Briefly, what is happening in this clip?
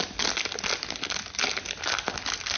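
Slime being squeezed out of a plastic piping bag.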